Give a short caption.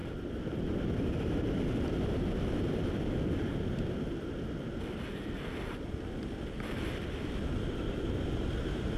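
Airflow buffeting the microphone of a handheld action camera during a tandem paraglider flight.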